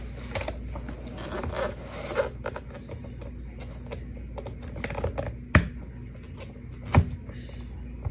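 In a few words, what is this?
roller skate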